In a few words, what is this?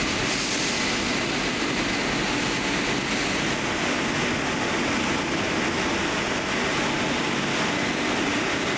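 car wash dryer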